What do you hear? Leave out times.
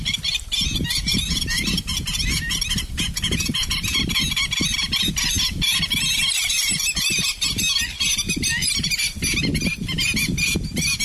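A flock of waterfowl calling, many overlapping calls at once.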